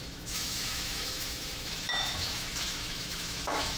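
Chicken thigh pieces sizzling in hot oil in a cast iron skillet, the steady sizzle picking up about half a second in. About halfway through comes one sharp, ringing clink of metal tongs against the pan, and near the end two softer knocks.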